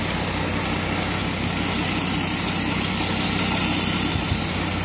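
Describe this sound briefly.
Knives being sharpened on a motor-driven grinding wheel: a steady machine hum with a continuous grinding hiss.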